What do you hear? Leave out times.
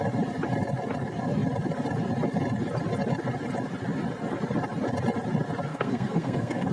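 Motorcycle engine running at a steady cruising speed while riding, a continuous even engine note over a constant rush of road and wind noise.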